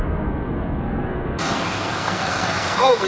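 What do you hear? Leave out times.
CSX freight diesel locomotives passing close under power: a steady, loud engine and rolling-train noise. One unit is throwing flame and smoke from its turbocharger stack.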